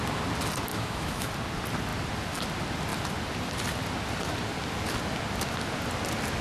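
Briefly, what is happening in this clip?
Shallow mountain river rushing over boulders, a steady loud rush of water.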